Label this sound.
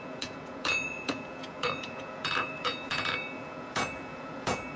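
hammer and anvil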